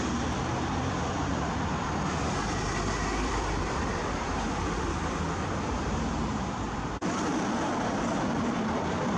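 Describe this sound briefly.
Steady traffic noise from a busy main road, cars passing one after another.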